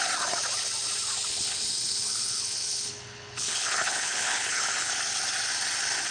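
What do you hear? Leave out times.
Hypertherm plasma cutter hissing steadily as its arc cuts through steel plate on a CNC table.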